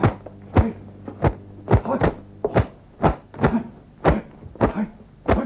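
A rapid series of sharp whacks, about two a second, from kung fu practice strikes.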